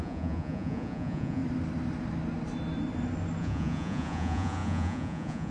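City bus idling while parked, a steady low engine hum with an even pitch.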